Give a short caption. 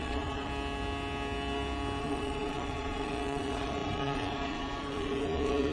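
Toy vacuum cleaner's small battery-powered motor running with a steady electric hum.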